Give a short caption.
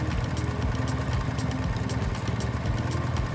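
Motorbike engine running steadily, with an even hum that neither rises nor falls.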